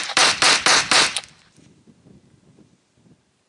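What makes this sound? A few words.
pistol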